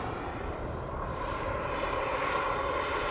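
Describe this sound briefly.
Radio-controlled scale Bell 429 helicopter with a small gas turbine engine in flight: a steady turbine whine over rotor noise.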